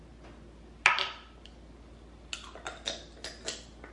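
A metal spoon clinks sharply against a ceramic bowl about a second in, with a short ring. A quick run of about six lighter clicks and taps follows near the end as the spoon and a small glass jar are handled.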